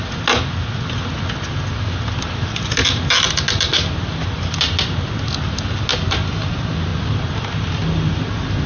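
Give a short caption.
Scattered light clicks and rattles of a screwdriver, cables and small plastic parts being handled on an opened laptop's bottom chassis.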